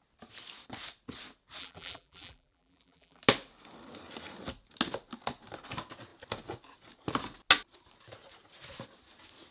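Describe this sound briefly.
Cardboard boxes being opened by hand: flaps pulled back and folded, and an inner carton lifted out and opened. Cardboard rubbing and scraping, with scattered sharp knocks against a wooden table top.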